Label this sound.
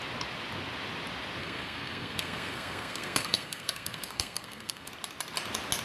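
fork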